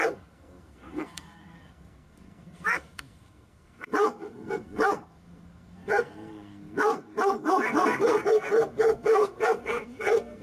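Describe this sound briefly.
Sage Mazandarani, Iranian shepherd dogs, barking in runs of quick barks with short gaps.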